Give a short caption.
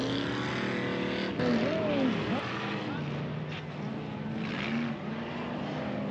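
Engines of Ultra4 4400-class off-road race cars running on a dirt course, their pitch rising and falling again and again as they accelerate and back off, with voices in the background.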